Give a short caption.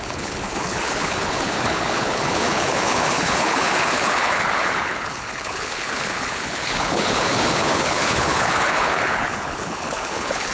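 Lake Superior waves breaking and washing up a pebble beach.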